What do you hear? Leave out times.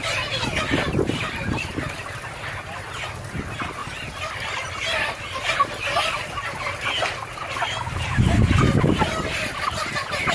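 A large flock of 35-day-old broiler chickens clucking and chattering, many birds at once in a dense, continuous clamour.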